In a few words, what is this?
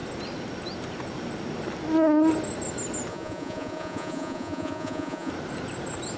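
wasp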